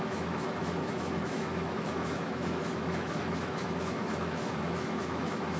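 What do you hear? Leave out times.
Inside a moving Uerdinger railbus: its underfloor diesel engine and running gear give a steady drone with a faint hum of steady tones, a regular pulsing in the bass and fast, even ticking on top.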